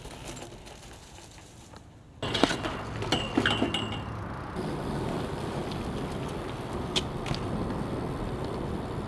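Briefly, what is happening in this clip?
BMX bike riding on concrete: a steady rolling rush, with sharp metal clanks from landings and hits, several of them ringing briefly afterward.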